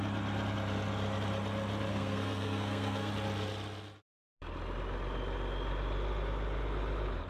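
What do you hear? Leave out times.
Ford TW-30 tractor's turbocharged six-cylinder diesel running steadily under load while pulling a New Holland 4860S square baler.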